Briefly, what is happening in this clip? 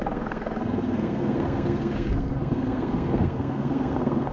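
Helicopter hovering overhead, its rotor and turbine running steadily while it carries a slung bridge section on a long line.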